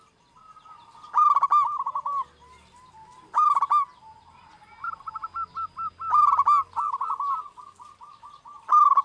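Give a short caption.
Zebra dove (perkutut) singing.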